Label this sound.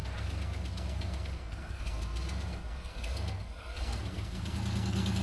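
car engine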